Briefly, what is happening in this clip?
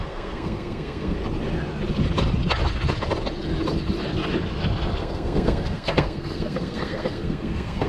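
Mountain bike riding along a trail: steady rumbling tyre and ride noise.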